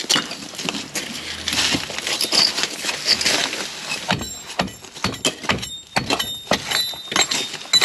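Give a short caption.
Irregular clinks, knocks and cracks of broken concrete slab and rubble being levered and dug out, with chunks knocking against each other. There is no steady hammering of a running breaker.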